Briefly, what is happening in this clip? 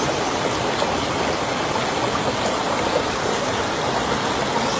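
Steady rush of flowing river water.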